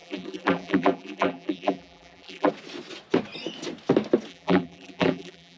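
Irregular wooden knocks and taps of MDF floor panels being handled and pressed into place.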